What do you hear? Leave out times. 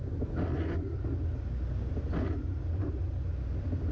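MAN LE280B 4x4 truck's diesel engine running steadily at highway cruising speed, heard from inside the cab with rumbling road and tyre noise on a wet road and irregular knocks and rattles from the cab.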